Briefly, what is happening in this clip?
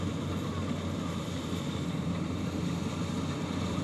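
Yanmar YH850 rice combine harvester running steadily while harvesting, its engine drone growing gradually louder as the machine comes closer.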